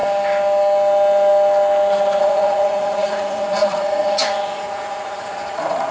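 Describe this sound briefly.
NEMA 17 stepper motor driving a 3D-printed 80:1 compound planetary gearbox, a steady whine of several pitches.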